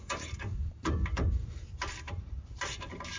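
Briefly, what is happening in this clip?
Hand ratchet clicking in irregular spurts as the 14 mm e-brake bolt on the back of the rear brake backing plate is loosened, with a few sharper metal clicks and knocks.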